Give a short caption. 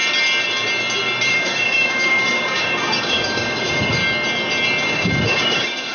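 Approaching train: a steady chord of high tones held throughout.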